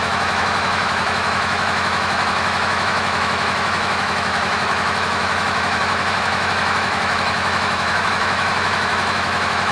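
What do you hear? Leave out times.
Honda Rebel 500's parallel-twin engine idling steadily.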